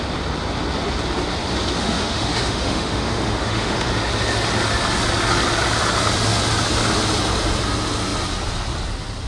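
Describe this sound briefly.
Steady rush of wind and water with a low hum underneath as the ENVGO NV1 electric hydrofoil boat runs by up on its foils.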